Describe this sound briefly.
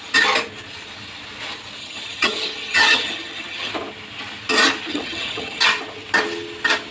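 A spatula scrapes and knocks against a metal wok while food is stirred, about eight strokes, several of them leaving a short ringing tone from the pan. A faint steady hiss runs underneath.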